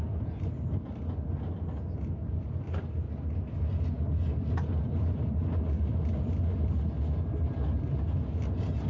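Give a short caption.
PCC streetcar rolling along its track, a steady low rumble of wheels and motor heard at the open side window, with wind buffeting the microphone.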